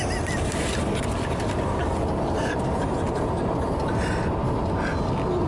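Steady road and engine noise inside a moving car's cabin, with a faint short squeak near the end.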